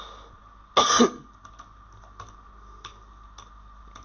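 A man clears his throat once, a short sharp burst about a second in, followed by a few light computer keyboard keystrokes.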